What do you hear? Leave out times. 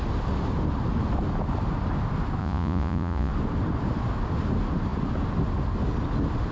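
Car driving along city streets: steady road and wind noise with a low rumble, rising in a few brief swells.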